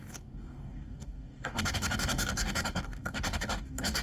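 A metal coin scraping the scratch-off coating from a bingo lottery ticket in rapid back-and-forth strokes: a few light strokes at first, a run starting about one and a half seconds in, a brief pause, then another run near the end.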